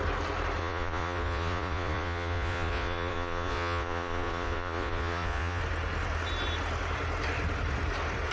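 Transit concrete mixer truck's diesel engine running steadily with its drum turning while concrete is discharged down the chute. Occasional scrapes and knocks of hand tools spreading the wet concrete.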